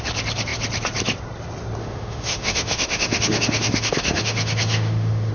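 Hand drill for fire by friction: a goldenrod spindle spun fast between the palms, its tip grinding in the notch of a wooden fireboard. It makes rapid, even rubbing strokes, pauses for about a second, then runs again until near the end, building up the hot dust that forms a coal.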